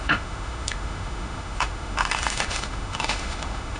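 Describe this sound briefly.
Biting into a crusty white bread roll spread with herb butter.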